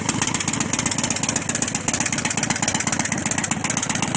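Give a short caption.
2007 Harley-Davidson FXST Softail's Twin Cam 96 V-twin, just fired up, idling through new Rinehart 2-into-2 exhaust pipes.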